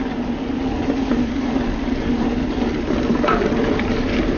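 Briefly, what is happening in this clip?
Mountain bike being ridden along a dirt trail: a steady rolling hum and rattle from the tires and bike.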